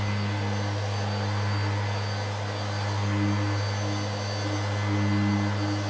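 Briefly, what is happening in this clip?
Electric random orbital sander with dust extraction, running steadily while sanding primer on a car roof: a faint, steady low hum with a hiss, swelling and easing slightly as the pad is moved.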